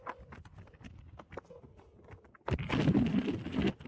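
Riding noise from electric unicycles on a dirt road: irregular clicks and knocks of the ride over the rough surface under a low rush of wind on the microphone, which swells to a loud rushing burst for about a second near the end.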